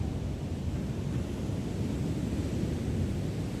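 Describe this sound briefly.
Ocean surf breaking and washing up a sandy beach, heard as a steady low noise, mixed with wind buffeting the microphone.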